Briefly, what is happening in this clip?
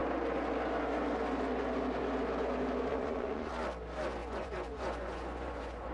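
Pack of NASCAR Cup stock cars with V8 engines running at full throttle, a steady, loud engine drone.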